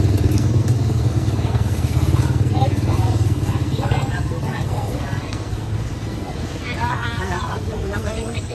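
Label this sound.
motorbike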